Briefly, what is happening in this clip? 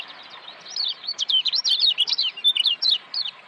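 Kecial kuning.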